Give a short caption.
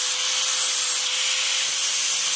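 Handheld angle grinder running at speed with its disc grinding against thin steel sheet, throwing sparks.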